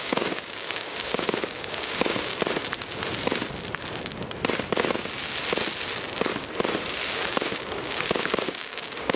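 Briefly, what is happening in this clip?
Two multi-shot firework cakes firing together.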